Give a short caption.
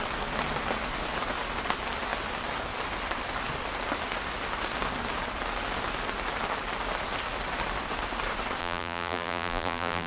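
Steady rain falling on a canopy overhead, an even hiss of many drops, with a few isolated sharp clicks.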